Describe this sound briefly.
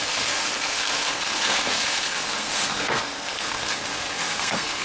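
English bulldog puppies moving about in shredded-paper bedding and lapping soft food from a dish.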